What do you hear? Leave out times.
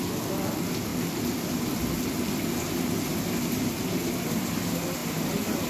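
Heavy rain falling steadily and splashing on a paved street.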